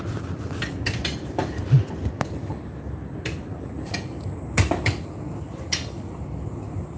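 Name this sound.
clinks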